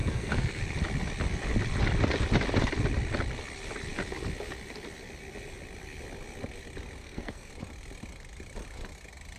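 Gravel bike rolling over a rough forest track, tyres rumbling and crunching with small rattles and clicks from the bike. It is loud for the first four seconds or so, then quieter as the bike slows.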